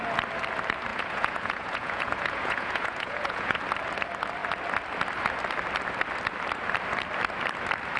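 Large audience applauding: many hands clapping at once in a dense, steady round of applause.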